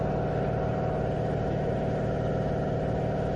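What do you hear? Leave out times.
A machine running steadily at one unchanging pitch, a constant humming drone.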